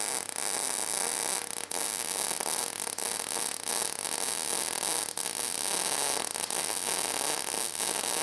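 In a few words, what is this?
welding arc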